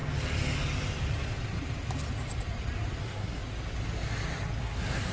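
Steady low background rumble with a few faint small clicks about one and a half to two and a half seconds in, from a precision screwdriver working a screw on an opened iPhone 7 Plus's internal bracket.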